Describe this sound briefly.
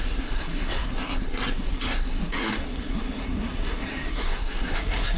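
Old bus running on a steep, winding road, heard from inside: a heavy low engine rumble whose note rises and falls repeatedly as it pulls.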